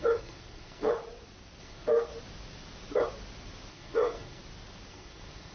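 A dog barking five times, about once a second, in short single barks.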